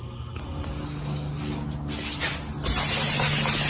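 A steady low hum, then from about three seconds in, the wet rubbing scrub of hand wet sanding: sandpaper on a pad worked back and forth over glazing putty on the fiberglass underside of a 1976 Corvette hood.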